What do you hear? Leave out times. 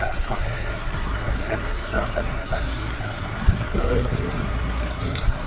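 Game-drive vehicle's engine idling steadily.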